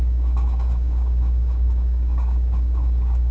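Felt-tip marker writing on paper: a run of short, faint scratching strokes as a word is written out, over a steady low hum.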